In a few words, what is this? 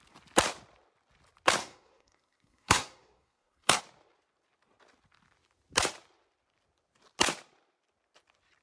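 pistol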